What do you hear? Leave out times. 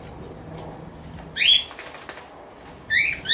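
Pet cockatiels and other small parrots calling: short, shrill, repeated calls in quick bursts of two to five.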